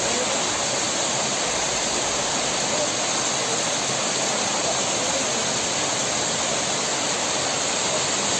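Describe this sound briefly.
Mountain waterfall rushing steadily, falling over a rock ledge and splashing down a rocky cascade.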